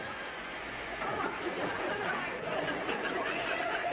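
Indistinct chatter: several voices talking over one another, none of it clear words.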